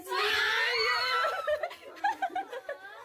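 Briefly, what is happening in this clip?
Several people shrieking and squealing in excited surprise.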